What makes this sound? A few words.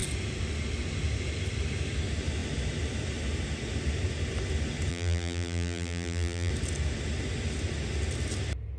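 rain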